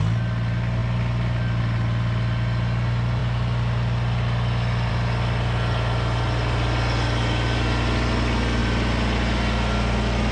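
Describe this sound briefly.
Kubota BX23S compact tractor's three-cylinder diesel engine running steadily at idle.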